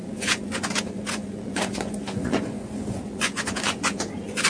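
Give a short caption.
Small kitchen knife cutting by hand through peeled aubergines and green peppers: faint, irregular crisp cuts and clicks, with a few louder ones. A steady low hum lies underneath.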